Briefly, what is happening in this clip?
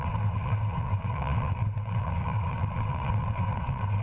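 Steady wind rush over the microphone of a camera on a bicycle moving at about 22 mph, with road noise beneath it.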